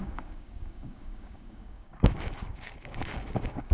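Footsteps and a few sharp thumps over a steady low rumble, the loudest thump a little past halfway.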